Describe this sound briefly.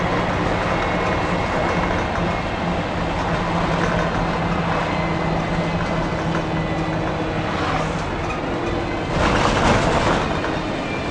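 Scania L113CRL bus's diesel engine heard from inside the saloon as the bus drives.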